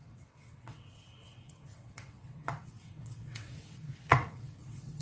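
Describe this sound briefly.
Wooden rolling pin rolling out a stuffed paratha on a stone rolling board, with a few sharp knocks of the pin against the board.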